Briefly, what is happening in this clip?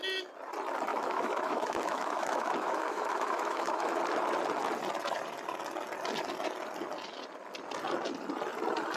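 Road noise of a motorcycle ride, wind and engine swelling and easing in long stretches.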